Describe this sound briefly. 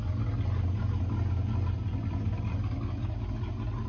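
Chevrolet Monte Carlo SS V8 idling steadily through a Black Widow true dual exhaust, with a deep, even rumble.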